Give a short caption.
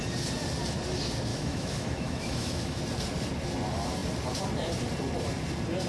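Steady running rumble of a Line 1 electric commuter train, heard from inside the carriage: wheels on the rails and the train's motors.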